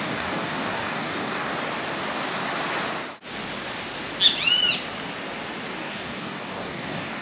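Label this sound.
ocean surf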